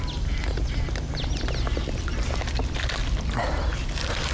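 Shoes scuffing on sandbags and long grass rustling as someone scrambles up a steep grassy bank, with a couple of sharper scuffs a little after three seconds in, over a low steady rumble.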